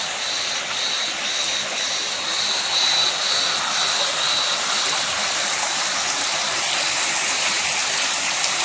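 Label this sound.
stream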